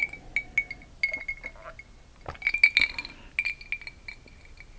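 Ice cubes clinking against the inside of a glass jar of drink as it is tipped up, sipped from and lowered: a scattered run of light clinks, each ringing briefly.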